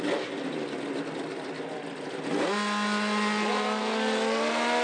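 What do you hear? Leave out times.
Pro Nitrous drag motorcycle engines at the starting line.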